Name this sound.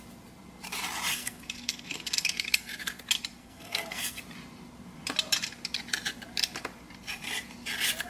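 vegetable peeler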